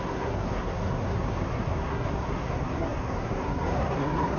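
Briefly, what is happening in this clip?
Alsthom diesel-electric locomotive idling with its train at a halt.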